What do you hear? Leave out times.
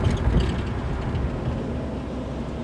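1977 Plymouth Fury's engine idling steadily while the car stands still, a low hum under general road and traffic noise, with a few short clicks and two brief louder swells.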